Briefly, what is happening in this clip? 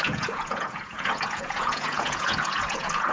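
Small choppy waves splashing and lapping against the aluminum hull of a Grumman Eagle 15 sailing canoe under way, in a run of irregular slaps and trickles.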